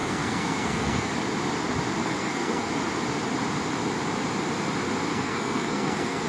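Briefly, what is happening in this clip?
Muddy floodwater rushing steadily over and through the broken concrete low-water bridge of a swollen creek, a continuous roar of water with no pauses.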